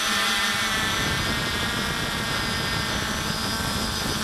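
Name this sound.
quadcopter drone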